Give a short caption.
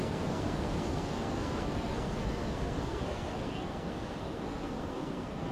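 Ocean surf breaking and foaming against reef rocks in a steady wash, with wind buffeting the microphone.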